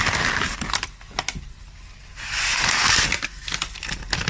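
Plastic noodle packet crinkling and rustling as bundles of thin wheat noodles are pulled out of it, in two spells with scattered small clicks between and after.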